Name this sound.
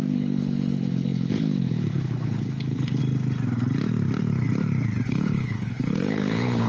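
motorcycle engine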